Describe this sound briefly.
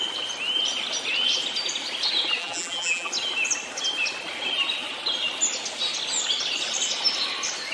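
Dense chorus of many tropical rainforest birds chirping and singing, their short calls overlapping continuously, over a steady hiss of running water from a small waterfall.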